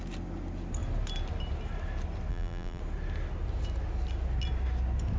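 Metal climbing hardware, cams and carabiners, clinking now and then over a steady low rumble on the camera microphone. The sound cuts off suddenly shortly before the end.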